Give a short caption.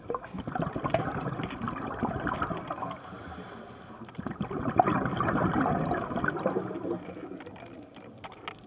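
Scuba diver's breathing heard underwater.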